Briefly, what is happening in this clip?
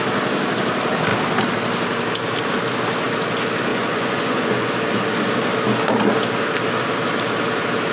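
VincentCorp CP6 screw press running steadily with its cone pressure set to about 50 PSI, squeezing an ethanol-soaked hemp slurry: a continuous machine hum.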